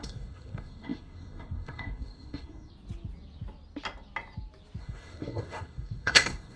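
Metal clicks and scrapes as a thin tool pries and hands wiggle brake pads loose inside a Brembo brake caliper; the pads are stuck to the rotor from the car sitting unused. A single sharp, louder clack comes about six seconds in.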